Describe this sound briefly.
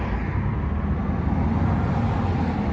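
Steady road and engine noise of a moving car heard from inside its cabin: a heavy, even low rumble of tyres and engine with no sudden events.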